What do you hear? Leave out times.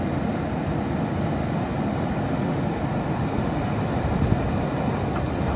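Caterpillar D6K2 LGP crawler dozer with its diesel engine running as it drives across gravel, its steel tracks clanking and squeaking. The sound is loud and steady.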